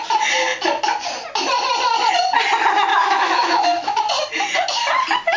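Baby laughing, one run of quick, pulsing laughter after another.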